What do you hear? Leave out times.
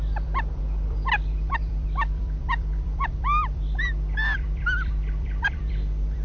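Northern goshawks calling at the nest.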